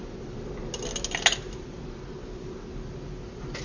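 Small clicks and scrapes of a metal lipstick tube and its cap being handled by hand: a quick cluster of clicks about a second in, the last one the loudest, and a faint click near the end, over a faint steady room hum.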